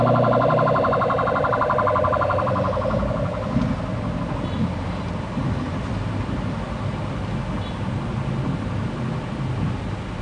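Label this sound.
ambulance siren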